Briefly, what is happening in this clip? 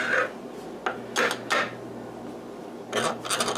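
Knife trimming excess pastry from the rim of a pie plate, the blade clicking and scraping against the plate's edge in scattered short strokes.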